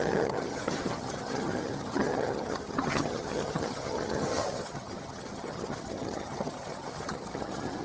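Footsteps swishing through wet grass, with wet snow ticking and pattering on an umbrella held just over the microphone, and a few sharper knocks.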